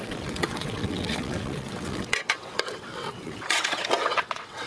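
Wind rumbling on the microphone for about two and a half seconds, cutting off abruptly. After that come scattered sharp clicks and two short rustling bursts from work at the curry pot.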